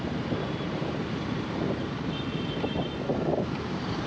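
Wind rushing over the microphone and road noise while riding a scooter through traffic. There is faint, high beeping a little after two seconds in.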